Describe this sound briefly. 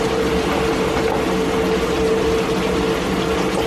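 Butter-and-flour roux sizzling steadily in a cast iron skillet over an electric coil burner, with a steady low hum beneath it. A few faint clicks come as a carton's plastic cap is twisted open.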